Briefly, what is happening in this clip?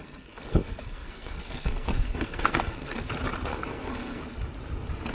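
Mountain bike riding down a dirt singletrack: wind rushing over the on-bike camera's microphone and the tyres rumbling on the dirt.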